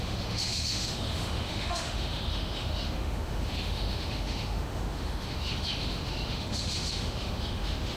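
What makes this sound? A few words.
bird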